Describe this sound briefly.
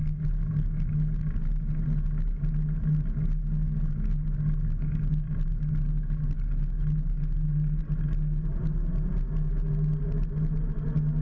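Steady loud wind rush and road rumble on a bicycle's handlebar-mounted camera as the bike rolls along a paved mountain road.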